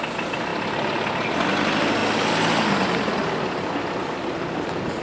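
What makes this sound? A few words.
vehicle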